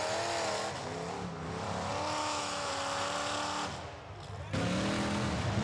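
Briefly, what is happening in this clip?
Mud-bog trucks' engines revving hard as their tires churn through deep mud, the pitch climbing and falling again and again. The sound changes abruptly a few times as one run gives way to another.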